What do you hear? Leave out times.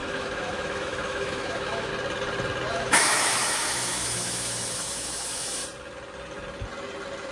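Pneumatic pillow-packing press working.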